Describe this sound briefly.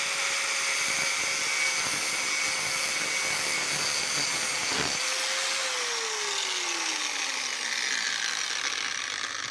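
Bosch angle grinder with a thin cut-off disc spinning up and cutting through a steel tablespoon, a steady motor whine under a harsh grinding hiss.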